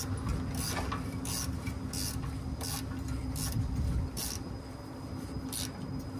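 Hand tool gripping and working the pushrod of a truck air brake chamber, giving short metallic rasps roughly every half second to second as the rod is backed out. A steady low hum runs underneath.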